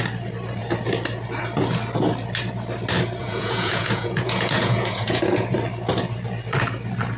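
A KMC S1 single-speed bicycle chain and its clear plastic case being handled by hand: scattered light clicks, rattles and knocks, a few sharper ones, over a faint steady hum.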